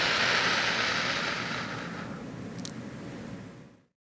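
A woman's long, slow exhale through pursed lips, a calming breathing exercise, heard as a breathy hiss close on a clip-on microphone that gradually fades away over about four seconds.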